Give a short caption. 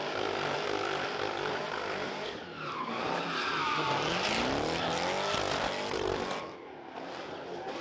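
Car engines revving hard, pitch climbing and falling again and again, over continuous tyre screeching as cars spin donuts at a street sideshow.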